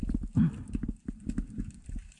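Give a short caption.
Muffled underwater sound heard through an action camera's waterproof housing.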